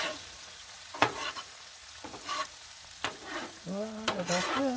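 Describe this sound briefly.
Chili of ground meat, beans and tomatoes sizzling on a Blackstone steel flat-top griddle, with a metal spatula scraping and clacking across the plate as it is stirred and pushed together.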